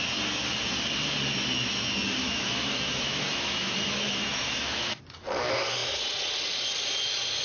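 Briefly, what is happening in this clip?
Electric power saw spinning up with a rising whine and running steadily as it cuts wood trim stock.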